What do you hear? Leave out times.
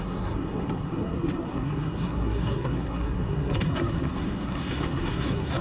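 Steady low hum inside a car.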